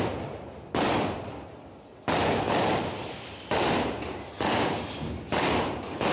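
Firecrackers going off one after another, about nine sharp bangs at uneven intervals, each fading out with a long echo.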